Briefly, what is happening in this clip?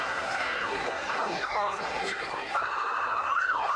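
Emergency vehicles' siren wails and horn blasts over spectators' chatter.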